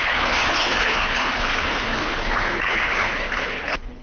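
Applause from a small group, a steady patter of clapping that cuts off suddenly near the end.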